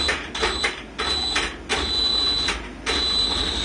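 ARRMA Senton 4x4 RC truck's electric motor whining at a high, steady pitch in about five bursts of throttle, each with a rough rushing noise under it, as it strains to drag a 40 lb dumbbell on a hitch.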